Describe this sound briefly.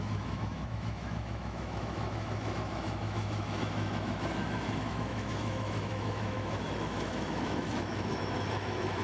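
GT22 diesel locomotives and their passenger coaches passing each other, the train rumbling on the rails with a steady low engine hum.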